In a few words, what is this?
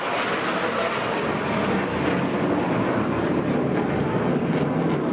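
jet engine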